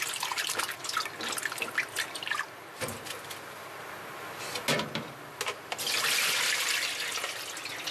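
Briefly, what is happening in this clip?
Kitchen tap running into a stainless steel sink while pig intestines are rinsed and rubbed by hand in a plastic bowl and colander.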